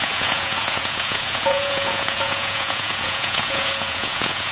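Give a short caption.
Pork neck slices and sausages sizzling steadily on a thick, hot griddle over a portable gas stove, with a few sharp clicks of metal tongs turning the meat.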